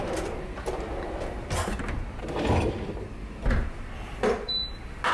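A kitchen drawer sliding open, followed by a string of irregular knocks and clatters as kitchen things are handled.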